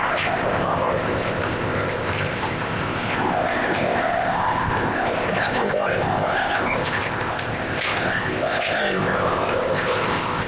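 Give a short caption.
Ice hockey arena heard from the stands: steady crowd chatter, with a series of sharp clacks of sticks and puck at irregular intervals.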